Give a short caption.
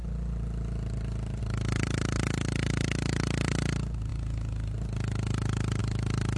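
Yamaha SR400's air-cooled single-cylinder engine running on the move through a tapered-cone slip-on muffler.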